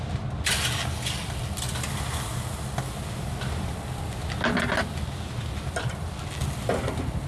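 A raw eel fillet laid on a charcoal grill's hot wire grate, starting to sizzle suddenly about a second in and fading off. Around five seconds in comes a quick run of sharp metal clinks from tongs and scissors against the grate, with a couple more near the end.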